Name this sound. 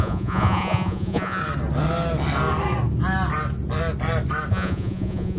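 fowl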